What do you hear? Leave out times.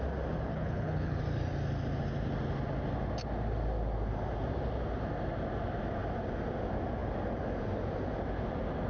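Bridge road traffic: a steady rush of passing vehicles.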